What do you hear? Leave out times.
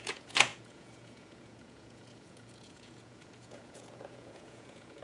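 Hands handling a leather bag and a small plastic bag of parts: irregular rustling and crinkling with scattered sharp clicks.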